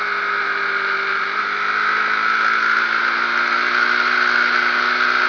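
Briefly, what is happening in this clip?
Ducati Streetfighter's L-twin engine running steadily at cruising revs through bends.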